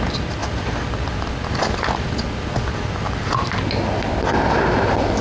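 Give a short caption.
Whittling knife cutting basswood by hand: quiet, irregular sharp clicks as the blade bites and small chips snap off.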